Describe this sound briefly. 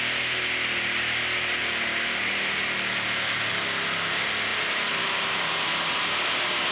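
Supercharged engine of a super modified two-wheel-drive pulling truck at full throttle, loud and steady under the load of a pulling sled, its note wavering slightly.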